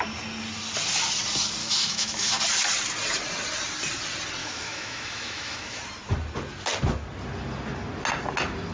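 Kitchen handling noises from food being shuffled on a wooden peel and table: scraping and rubbing for the first few seconds, a few dull knocks about six to seven seconds in, and two sharp clicks near the end.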